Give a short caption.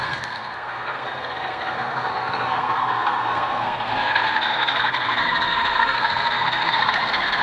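Model locomotive DCC sound decoder playing a Class 45 diesel sound file through a small speaker: the diesel engine runs with its revs rising and falling.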